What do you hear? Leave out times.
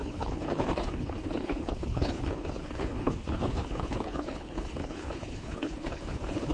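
Mountain bike descending a dirt forest trail: steady rushing wind on the microphone and tyre noise on the dirt, with frequent short rattles and knocks from the bike over bumps and roots.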